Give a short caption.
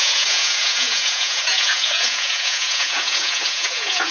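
Tomato and onion sizzling as they fry in oil in a black kadai, with a metal spatula scraping and clicking against the pan as they are stirred.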